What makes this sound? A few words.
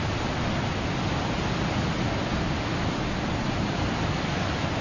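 waterfall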